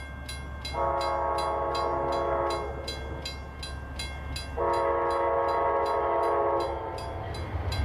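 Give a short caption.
Amtrak GE P42DC diesel locomotive approaching and sounding its multi-chime air horn in the long-long-short-long pattern, the standard grade-crossing warning. The pitch of the last long blast drops as the locomotive reaches and passes.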